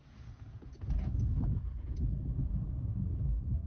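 The MG HS's 1.5 T-GDI turbocharged four-cylinder petrol engine starting. It catches about a second in and then runs steadily, quiet at start-up.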